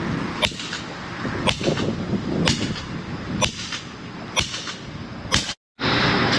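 Hammer striking the top of a metal pilot rod to drive it into the ground and make a pilot hole for a no-dig fence stake. Six sharp metallic strikes about a second apart, each with a brief ring.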